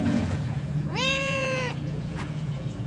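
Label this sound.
cat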